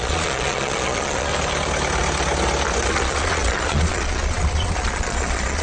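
Small panel van's engine running as the van pulls away and drives off slowly, with a single thud about four seconds in.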